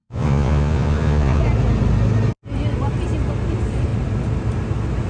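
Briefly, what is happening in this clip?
Street ambience: a steady low rumble of traffic and engines with people talking.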